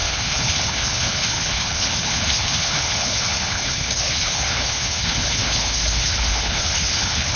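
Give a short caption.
Water from a cone-shaped stone fountain cascading down its sides and splashing into the basin: a steady rushing hiss.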